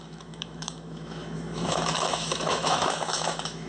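Crackly crunching and rustling from chewing a crunchy snack and handling its packaging, with scattered small clicks; loudest about one and a half to three and a half seconds in.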